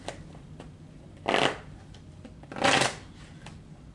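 A tarot deck being shuffled by hand: two short swishing bursts of cards about a second and a half apart, with a few light clicks of cards between them.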